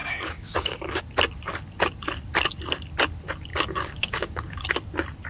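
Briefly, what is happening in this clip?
Close-miked chewing of crispy fried food.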